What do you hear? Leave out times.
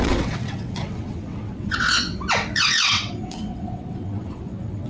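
A pet parakeet calling.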